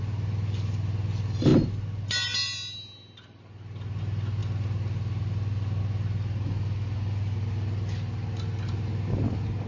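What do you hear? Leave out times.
Steady low machine hum, with scattered short metallic clinks and a brief clatter as lug nuts are threaded by hand onto the studs of a semi-truck wheel hub.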